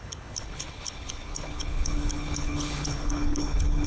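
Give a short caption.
Steady, quick clock-like ticking, even and regular.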